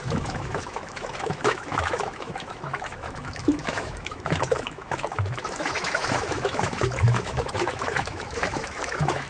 Patmos, Liginou, Griechenland - Meeresstrand, Felsen 02